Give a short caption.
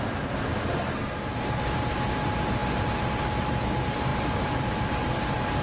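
Steady rumble and hiss of a diesel passenger train standing at a station platform.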